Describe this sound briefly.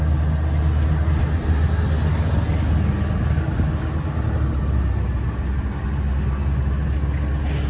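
Kubota DC70 combine harvester's diesel engine running steadily as the rubber-tracked machine crawls over boarding ramps onto a ferry.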